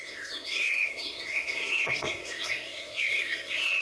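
Songbirds chirping and singing without a break, a busy mix of short high calls that sweep up and down in pitch.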